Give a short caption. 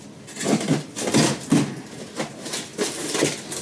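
Irregular knocks, scrapes and rubbing from gloved hands working inside the cabinet under a kitchen sink.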